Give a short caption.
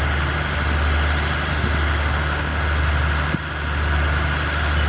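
Alsthom diesel-electric locomotive running at low power as it creeps forward, a low, steady engine drone that swells and fades in a slow, regular pulse.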